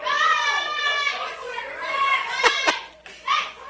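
Several voices, a child's high voice among them, calling out drawn-out directions to a blindfolded person being guided on foot. Two sharp clicks come close together just under three seconds in.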